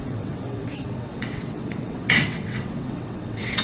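Steel scissors snipping off loose overlock thread ends at a garment's seams: several short, crisp metallic snips, the loudest a little over two seconds in and another near the end.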